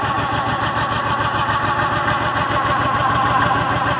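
Compact farm tractor's engine running steadily while it works the front-end loader, lifting and creeping forward; it swells a little about three seconds in.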